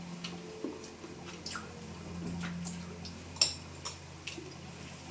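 A few faint clicks and taps as a metal spoon is handled and put in the mouth for a taste, the clearest near three and a half seconds in, over a low steady hum.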